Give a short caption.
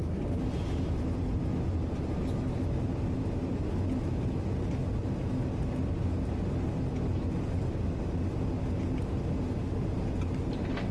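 Airbus A380 cabin noise as the airliner rolls along the runway after landing: a steady low rumble from the engines and the wheels, with a steady hum.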